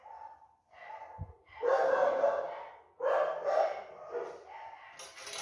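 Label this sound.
dog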